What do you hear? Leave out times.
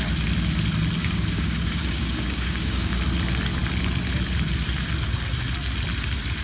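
Steady outdoor background noise at a pond bank, mostly a low rumble.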